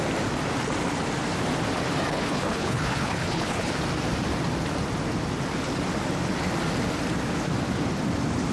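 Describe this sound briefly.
Multi-outboard center-console powerboats running at speed through an inlet: the drone of their outboard engines mixed with the hiss of spray and waves, and wind on the microphone.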